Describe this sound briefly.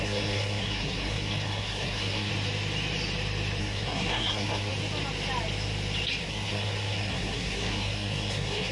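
Ferry's engines running steadily, a continuous low drone with a slight slow throb, heard on board the moving vessel, with faint voices behind it.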